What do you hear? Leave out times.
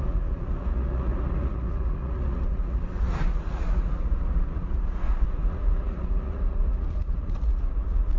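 Inside the cabin of a 2003 Ford Fiesta Supercharged under way: its supercharged 1.0-litre engine running, with road rumble, the engine note rising and falling with speed.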